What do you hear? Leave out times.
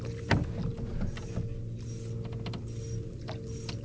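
A hooked fish splashing and thrashing at the water's surface as it is reeled toward the boat, with scattered sharp clicks and splashes.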